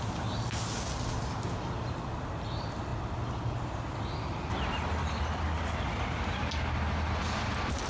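A silkie hen makes a few faint, soft calls over a steady low outdoor rumble. Near the end there is a brief, louder rattle and squeak from a bicycle.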